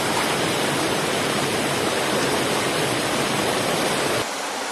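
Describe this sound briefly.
Shallow stream rushing over rocks: a steady water noise.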